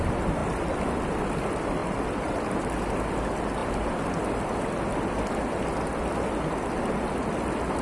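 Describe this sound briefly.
Mountain river flowing, a steady, unbroken rush of water.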